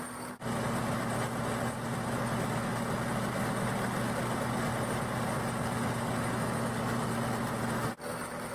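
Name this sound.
electric motor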